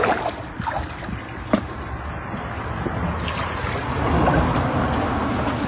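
Rubber boots wading through shallow creek water. There are a few splashing steps in the first two seconds, then a louder swell of sloshing water around four to five seconds in.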